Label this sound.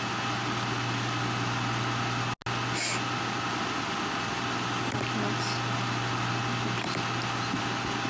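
mouse click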